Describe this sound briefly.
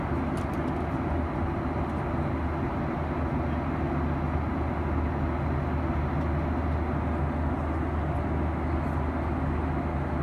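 Steady cabin noise of a Boeing 737-900ER in cruise flight, an even low drone of engines and airflow that holds steady throughout.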